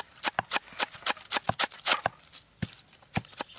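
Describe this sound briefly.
Knife chopping through a head of cabbage onto a wet wooden chopping board, shredding it finely.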